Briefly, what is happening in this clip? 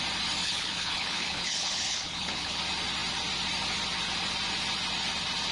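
Bandsaw mill running steadily, its blade sawing planks of Bayur wood as they are fed through.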